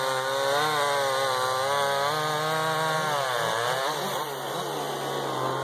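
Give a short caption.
Two-stroke chainsaws, one a Stihl, bucking logs at full throttle, the engine pitch repeatedly sagging and recovering as the chain bites into the wood and frees up.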